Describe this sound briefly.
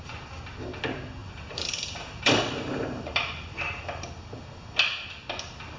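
Hand wrench working bolts on a lawn mower deck: irregular metallic clicks, clinks and short scrapes.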